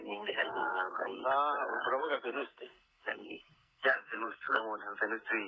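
Speech only: a person talking continuously, with brief pauses.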